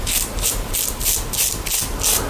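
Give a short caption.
A 1940s GEM Flip Top G-Bar single-edge safety razor with a new GEM blade cutting through lathered stubble on the neck.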